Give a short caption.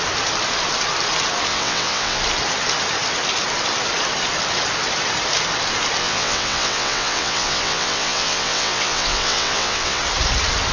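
Steady rain falling, an even hiss throughout.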